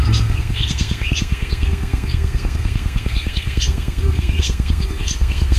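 Canaries giving many short, high chirps and call notes, scattered and overlapping, over a steady low rumble.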